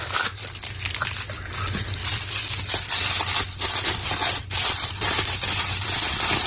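Thin tissue paper crinkling and rustling as it is unwrapped and crumpled by hand: a dense, irregular run of small crisp crackles.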